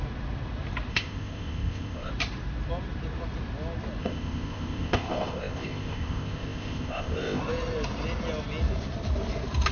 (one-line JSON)
{"title": "Escher Wyss, Zürich, Sound and the City - Sound and the City #13", "date": "2012-07-18 20:40:00", "description": "Mischnutzung einer urbanen Brache: Freizeitverhalten (Zirkus, Skating-Park), Indivualverkehr (Entsorgung von Abfall), umgeben von Verkehrs- und Naturgeräuschen (Grillen). An der stadtseitigen, der Pfingstweidstrasse zugewandten Ecke der Stadionbrache Hardturm befindet sich eine freistehende Betonwand. Sie dämmt und streut die Verkehrsgeräusche der vielbefahrenen Strasse. In den Vordergrund geraten die Geräusche einer Skating-Anlage. Im Hintergrund sind Musik und Publikumsgeräusche eines temporär angesiedelten Zirkus zu hören: Ein Auto fährt heran, um Müll zu entsorgen, die Tür wird zugeschlagen. Es entsteht eine stark schizophonisch eingefärbte Atmosphäre.\nQuellen: Auto, Strassenlärm, Musik, Applaus, Skateboard, Stimmen, Rufe, Grillen\nSonic Effects: anamnesis, drone, metamorphosis, repetition, schizophonia\nArt and the City: Karsten Födinger (Untitled, 2012)", "latitude": "47.39", "longitude": "8.51", "altitude": "401", "timezone": "Europe/Zurich"}